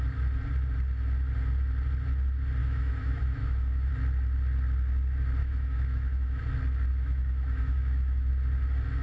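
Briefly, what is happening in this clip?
Aventura amphibious ultralight's engine and propeller running steadily at high power as the hull runs across the water, heard from a camera mounted outside on the hull, with wind and spray noise over it.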